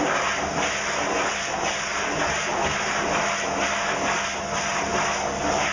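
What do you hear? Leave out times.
High-pressure water jet from a pressure-washer lance spraying a screen-printing mesh, rinsing it off.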